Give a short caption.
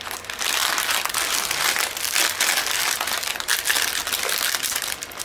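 Small clear plastic baggies of diamond painting drills crinkling as they are handled, a steady run of short crackles.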